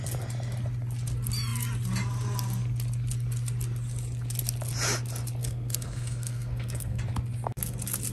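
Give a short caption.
British Shorthair kittens playing on a blanket: light scratching and rustling of paws and a feather wand toy.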